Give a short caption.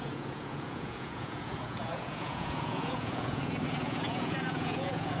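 Street noise.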